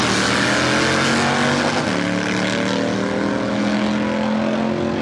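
Two V-twin touring motorcycles, a Harley-Davidson bagger and a Victory Vision, accelerating hard off the drag strip start line. The engine note climbs and drops back at the upshifts, about half a second and two seconds in.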